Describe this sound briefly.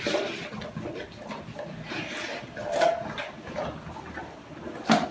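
Doberman eating raw food from a stainless steel bowl: irregular chewing and crunching, with the metal bowl knocking and scraping on the tile floor a few times.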